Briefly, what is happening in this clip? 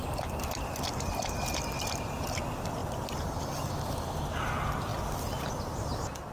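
Dog at its steel food and water bowls: faint, irregular clicks and taps over a steady low background hum.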